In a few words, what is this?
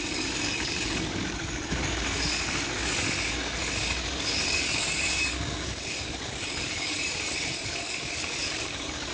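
machinery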